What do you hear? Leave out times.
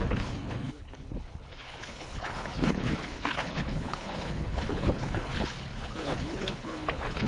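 Wind buffeting the microphone aboard a small open fishing boat at sea, over the rush of the choppy water, with scattered knocks on the boat.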